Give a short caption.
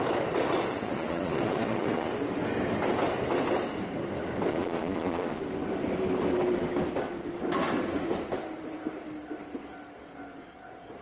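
A Japanese level-crossing alarm dings in a steady repeated pattern.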